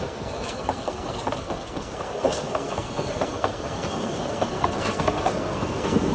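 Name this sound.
steam train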